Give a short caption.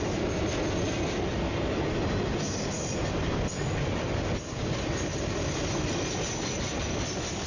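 Norfolk Southern train of Triple Crown RoadRailer trailers passing close by, its wheels rolling on the rails in a steady, loud, continuous rumble.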